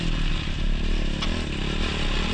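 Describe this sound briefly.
Yamaha YFZ450 quad's single-cylinder four-stroke engine being ridden hard close to the microphone, its revs climbing and falling back again and again as it accelerates and backs off.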